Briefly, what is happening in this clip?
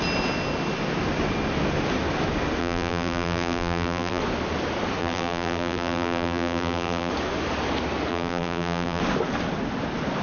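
Rough water churning and breaking, with hull spray from boats running fast through it, and wind buffeting the microphone.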